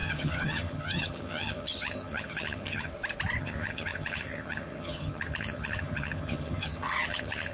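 A flock of birds calling: many short, arched, honking calls in quick overlapping succession, several a second, over a faint steady hum.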